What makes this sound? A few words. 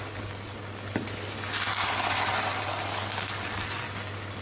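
sizzling food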